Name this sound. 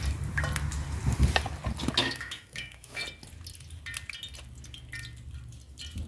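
frying oil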